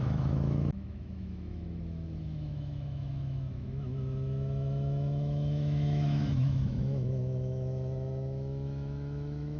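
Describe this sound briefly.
Motorcycles riding through a hairpin bend, one engine after another.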